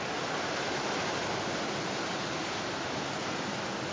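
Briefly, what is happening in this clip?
Ocean surf breaking and washing over a rocky shore after a storm, a steady rushing that swells and eases slowly.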